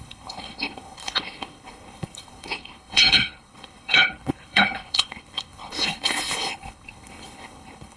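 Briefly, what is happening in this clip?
Close-miked chewing, lip smacking and biting as grilled chicken thigh meat is eaten off the bone by hand, with scattered sharp wet clicks and smacks.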